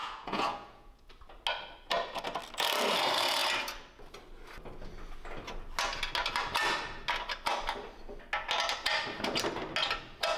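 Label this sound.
impact driver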